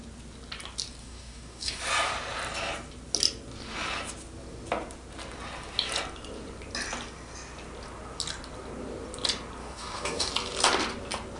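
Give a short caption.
Close-up chewing and mouth noises of a person eating pull-apart cheese bread dipped in sauce, with scattered short clicks and taps.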